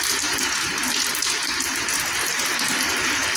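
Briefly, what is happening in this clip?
Steady rain falling, an even hiss with scattered drops ticking irregularly.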